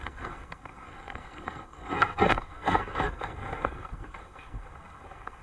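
Water sloshing and splashing around wading legs while a cast net is hauled in, with a louder stretch of splashing in the middle.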